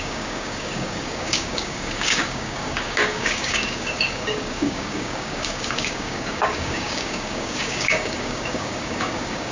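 Shredded boiled chicken dropped by the ladleful into a pot of simmering wheat porridge for harissa: scattered soft wet plops and drips, with a few light clicks of the ladle.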